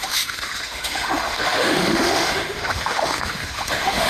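Shallow water sloshing and trickling as a fishing net full of fish is worked by hand, with a few small splashes.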